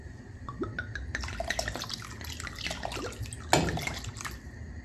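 White wine poured from a glass bottle into a pot of water, splashing and glugging from the bottle's neck in short rising gurgles. One louder, sharper impact comes about four seconds in.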